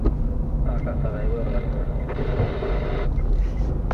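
Steady low rumble of a car's engine and tyres heard from inside the cabin while driving, with voices talking over it at times.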